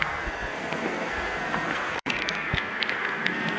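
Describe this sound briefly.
Waterfall pouring and splashing close by, a steady rush of water with scattered drips and spatters.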